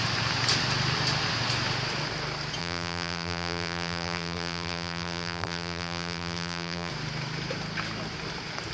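A machine runs with a steady low hum under a constant hiss. Scattered light knocks and clatters come from debris being handled in the rubble of a collapsed building.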